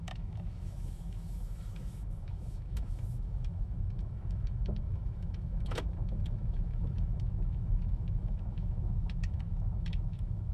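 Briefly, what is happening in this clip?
In-cabin sound of a 2018 Honda Accord's 2.0 L turbocharged four-cylinder and road rumble while driving slowly, with scattered light clicks.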